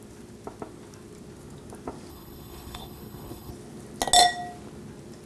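A utensil strikes the side of a glass mixing bowl once, a sharp ringing clink a little over three and a half seconds in, after a few faint taps and clicks.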